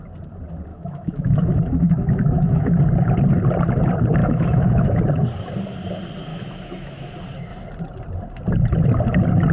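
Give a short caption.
Scuba diver breathing through a regulator underwater: a short hissing inhale.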